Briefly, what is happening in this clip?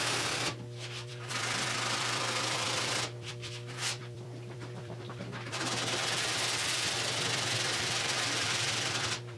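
Hand block-sanding body filler on a car roof with 80-grit paper: scratchy back-and-forth strokes in three long stretches.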